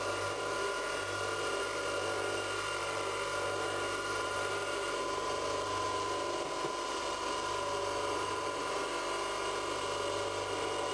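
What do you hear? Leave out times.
Bench polishing motor running steadily with a grey abrasive wheel: a constant low hum with a high whine. A small cast silver pendant is held against the spinning wheel to smooth and polish it.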